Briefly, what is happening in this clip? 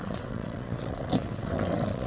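British Shorthair kitten purring quietly, a steady low rumble.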